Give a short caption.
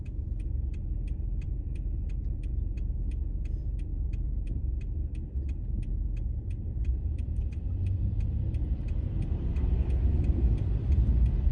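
Heard from inside a car: low engine and road rumble eases as the car slows to a stop.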